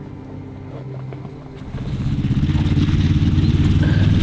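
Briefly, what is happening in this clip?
A vehicle engine running.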